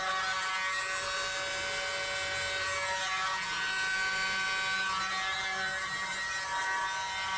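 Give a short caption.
Tiny battery-powered handheld blower (the "World's Smallest Leaf Blower") running with a buzzing motor whine whose pitch wavers up and down, as it blows across wet acrylic paint on a canvas.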